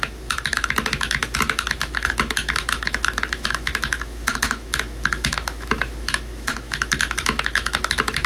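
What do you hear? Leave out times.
Steady, fast typing on an NK65 Entry Edition mechanical keyboard with Creampaca switches and Akko Neon double-shot keycaps: a continuous stream of key clacks.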